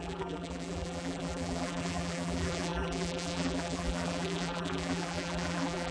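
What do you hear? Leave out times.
Ocean surf breaking against rock boulders: a steady rushing wash.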